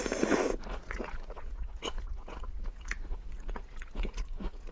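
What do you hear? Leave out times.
Close-miked mouth sounds of biting and chewing soft, gelatinous braised pork-skin rolls: a steady run of small wet clicks and smacks.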